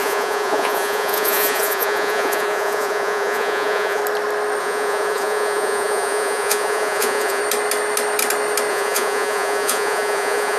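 AC induction motor running unloaded on a DIY-kit inverter, a steady hum with a whine. A faint high-pitched whine joins about halfway through, and a quick string of about eight sharp clicks comes in the second half.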